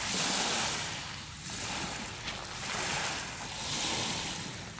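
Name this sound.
waves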